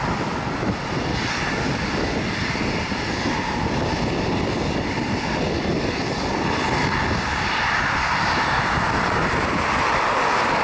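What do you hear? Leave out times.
Boeing 737-800's CFM56-7B jet engines running at taxi power, a steady rushing drone with a faint high whine.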